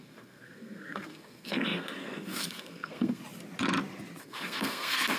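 A rotary cutter's round blade scraping through fabric against an acrylic ruler on a cutting mat, with several sharp clicks as the cutter and ruler are handled.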